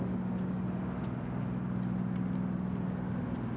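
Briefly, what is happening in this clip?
A steady, low, engine-like mechanical hum under a constant wash of noise.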